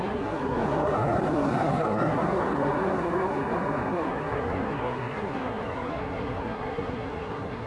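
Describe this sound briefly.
Ocean surf.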